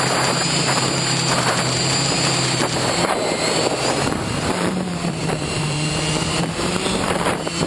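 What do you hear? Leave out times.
FPV quadcopter's electric motors and propellers buzzing steadily, heard from on board the drone, the pitch rising and falling as the throttle changes.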